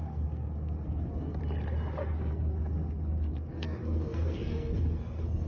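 Steady low wind rumble on the microphone over a kayak on open water, with one sharp click about three and a half seconds in.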